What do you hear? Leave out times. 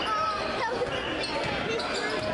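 A basketball being dribbled on a hardwood gym floor during live play, under a steady babble of crowd and player voices in a large gym.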